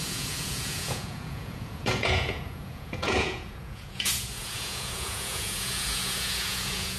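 Compressed air hissing through a tyre inflator gun with a pressure gauge on a small car tyre's valve. The hiss stops about half a second in, three short sharp bursts of air follow about a second apart, and a steady hiss starts again about four and a half seconds in.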